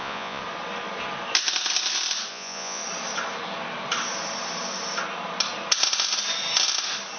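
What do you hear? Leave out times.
MIG welder tacking steel suspension brackets.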